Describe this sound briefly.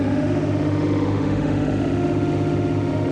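Diesel engines of the Garinko icebreaking ship running at a steady cruise, a low even drone with a fine rapid pulse, over the rushing, churning water of the wake behind the stern.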